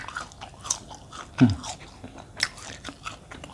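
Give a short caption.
Close-up chewing of latiao, chewy spicy strips made from fried tofu skin: irregular wet mouth clicks and smacks rather than crunching.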